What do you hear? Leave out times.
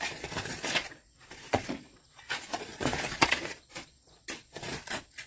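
Hand hoes chopping into and scraping dry, stony earth.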